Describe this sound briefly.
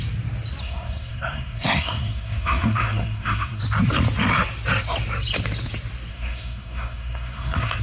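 Three dogs play-fighting.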